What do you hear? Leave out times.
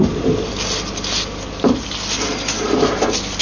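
Metal transaxle parts being fitted by hand.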